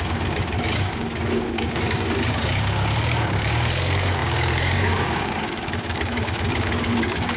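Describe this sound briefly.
Rusty inboard engine of a canal barge, with a short unmuffled exhaust stub, running steadily as it drives the barge along.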